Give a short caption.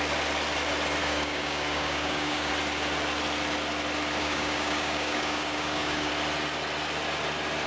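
Steady drone of a light aircraft's engine and propeller heard from inside the cabin in flight.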